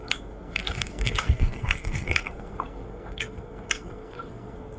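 A man chewing a mouthful of juicy chicken in gravy, close to the microphone: quick wet smacks and clicks, thick for the first couple of seconds, then a few scattered ones, over a faint steady hum.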